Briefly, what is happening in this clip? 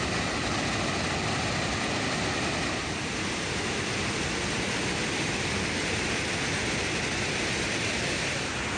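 Waterfall cascades pouring, a steady even rush of falling water.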